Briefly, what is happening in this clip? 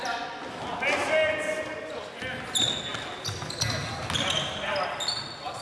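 Indoor basketball game: a ball bouncing on the hardwood court and players' voices calling out, echoing around the gym.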